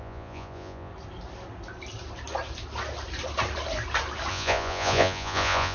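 Water splashing and sloshing in a bathtub as a dog paddles through it, faint at first and growing louder from about two seconds in, then cutting off suddenly near the end.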